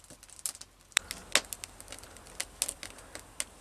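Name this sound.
clicks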